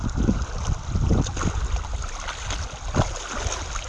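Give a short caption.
Rubber waders wading through shallow lake water: irregular splashing steps and small waves lapping.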